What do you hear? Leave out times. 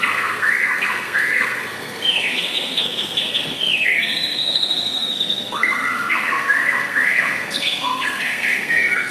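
Songbirds singing long, varied songs of chattering runs and quick downward-sweeping whistled phrases.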